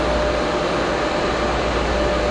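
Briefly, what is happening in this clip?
Steady mechanical drone of running machinery: an even rushing noise with one constant humming tone in it, unchanging throughout.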